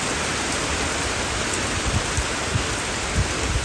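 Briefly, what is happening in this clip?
Heavy rain in a thundery downpour, with water pouring off a roof.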